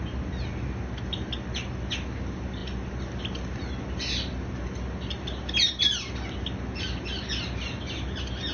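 Caged Java sparrows calling: scattered short, high chirps, with a louder burst of calls about five and a half seconds in and again at the very end, over a steady low hum.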